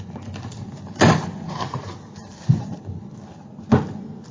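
Cardboard shipping box being opened and handled by hand: a few sharp, irregular taps and knocks, the loudest about a second in.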